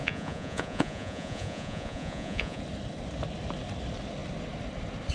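Ground beef frying in a cast iron skillet, a steady sizzle, with a few sharp clicks of a wooden spoon knocking against the pan as it is stirred.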